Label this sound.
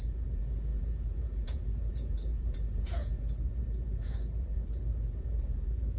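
cup tapping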